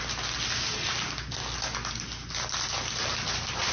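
Small plastic bags of diamond-painting drills crinkling and rustling unevenly as hands handle them and slide them across the canvas.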